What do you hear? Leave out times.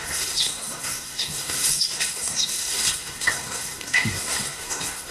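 Hoofbeats of a horse trotting on long lines over dirt arena footing, a run of uneven short knocks, with a few brief high squeaks among them.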